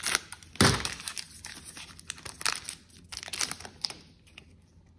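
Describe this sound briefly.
Foil wrapper of a Pokémon card booster pack being torn open and crinkled by hand, in short irregular crackles.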